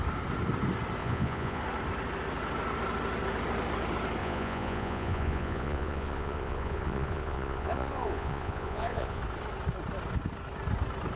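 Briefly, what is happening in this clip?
Isuzu Forward truck's diesel engine idling steadily.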